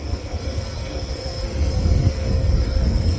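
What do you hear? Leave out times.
A train passing through a station.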